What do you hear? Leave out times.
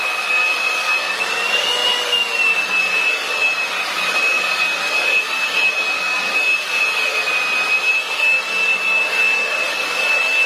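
Skil handheld belt sander running steadily on a flat wooden sign face, its belt rasping along the grain under a steady high whine that wavers slightly as it is pushed back and forth. This is the coarse stock-removal pass that comes before finishing with an 80-grit belt.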